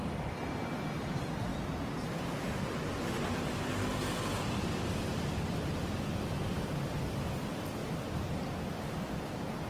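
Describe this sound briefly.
Road traffic on a city street: a steady rush and hum of passing cars.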